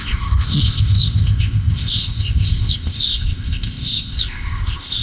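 Songbirds chirping: short, high, falling notes a few times a second, over a low rumble.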